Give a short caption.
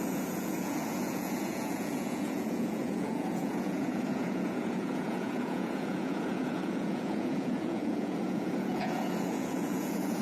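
Diesel engines of Mitsubishi Fuso dump trucks and a hydraulic excavator running steadily together, a continuous heavy machinery sound with no break.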